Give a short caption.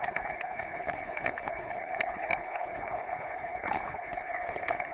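Mountain bike riding over a wet, rough dirt trail, heard through a handlebar-mounted camera: a steady muffled rush of wind and tyre noise with frequent knocks and rattles from the bumps.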